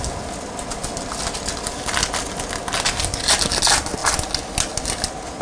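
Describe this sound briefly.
Foil wrapper of a 2018 Diamond Kings baseball card pack being torn open and crinkled by hand: scattered faint crackles.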